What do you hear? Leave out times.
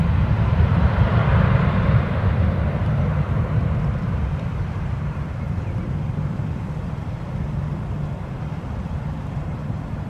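Jet airliner engine noise.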